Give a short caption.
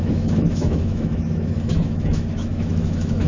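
Inside a DR2900/3000 diesel railcar running at speed: the diesel engine's steady drone, with scattered sharp clicks and rattles from the wheels and car body.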